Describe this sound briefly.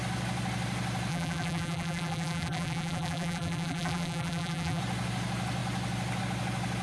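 Vertical band resaw running with a steady machine hum, cutting old coconut wood.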